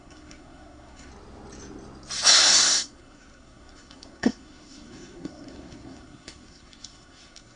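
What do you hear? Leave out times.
Aerosol parts cleaner sprayed through a straw nozzle into an engine.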